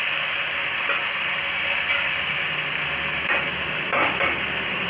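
Cauliflower, chickpeas and potatoes frying in a kadhai with a steady sizzle, while ground spices go in. A few sharp clicks of a metal utensil against the pan are loudest about three and a half and four seconds in.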